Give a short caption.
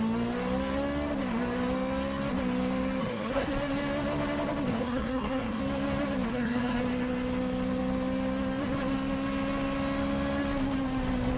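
Osella CN2 sports prototype's 2-litre racing engine heard close up from onboard, pulling hard up a hillclimb, its pitch climbing and stepping back with each gear change.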